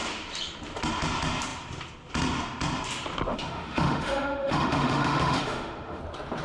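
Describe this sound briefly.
A string of irregular sharp taps and thuds.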